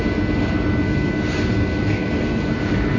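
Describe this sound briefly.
Steady hum and drone inside a Berlin U-Bahn class H car, with constant thin electrical whine tones over a low rumble: the train's on-board equipment running while it stands at a red signal.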